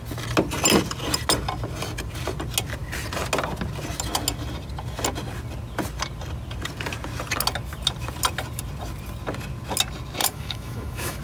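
Scattered metallic clicks and knocks of a wrench being worked onto the serpentine belt tensioner under the engine, with one louder knock about half a second in, over a low steady hum.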